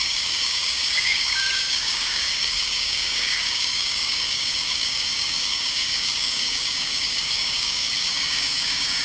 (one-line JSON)
{"title": "投64號縣道, 五城村Yuchi Township - Bird sounds and Cicadas cry", "date": "2016-04-26 07:36:00", "description": "Bird sounds, Cicadas cry, In the woods\nZoom H2n MS+XY", "latitude": "23.93", "longitude": "120.89", "altitude": "775", "timezone": "Asia/Taipei"}